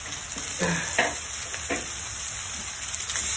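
Meat and green vegetables frying in a hot wok, a steady sizzling hiss.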